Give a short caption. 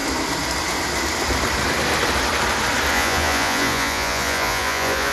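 Märklin 0 gauge live-steam, spirit-fired tinplate locomotive in GNR style running along the track with its coaches, giving a steady rushing, rattling noise.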